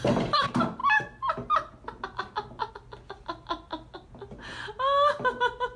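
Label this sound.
laughter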